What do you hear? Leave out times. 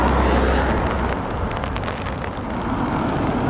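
Heavy trucks' diesel engines running in slow-moving road traffic, with tyre and road noise.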